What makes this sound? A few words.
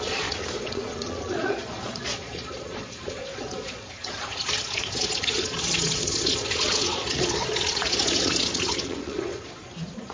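water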